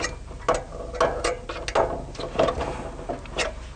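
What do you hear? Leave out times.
A handful of light, irregular plastic clicks and taps as the locking tabs on an LG/Kenmore microwave's outer door frame are pried free one after another.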